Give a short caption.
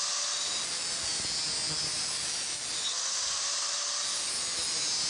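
Hitachi G10SS2 4-inch 600-watt angle grinder with an abrasive cut-off disc cutting through thin square steel tubing. The motor tone sags and recovers a few times as the disc bites into the metal, over a bright, hissing grind.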